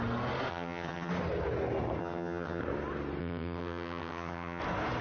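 Car engines running loudly, with a steady mixed drone.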